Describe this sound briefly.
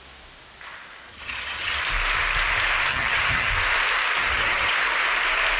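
A brief hush.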